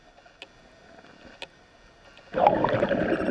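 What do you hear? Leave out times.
A scuba diver breathing through a regulator underwater: a loud burst of exhaled bubbles.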